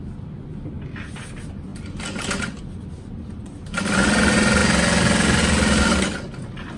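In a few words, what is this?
sewing machine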